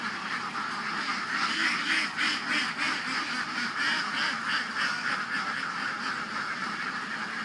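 A large flock of domestic laying ducks quacking, a dense chorus of many overlapping calls, a little louder in the middle.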